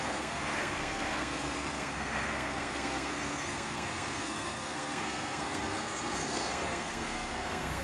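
Heavy log skidder's engine running under a steady rushing noise, with a faint whine that rises and falls. About seven and a half seconds in, the sound changes to a deeper, steadier engine rumble.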